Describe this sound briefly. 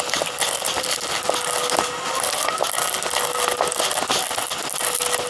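Fast-forwarded screwdriver work on a metal keyboard back plate: a dense patter of small clicks, taps and scrapes as many little screws are undone. A faint steady tone runs underneath.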